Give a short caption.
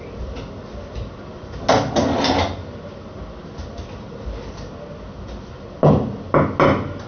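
Kitchen utensils clattering on a wooden counter.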